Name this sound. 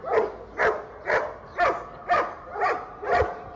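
dog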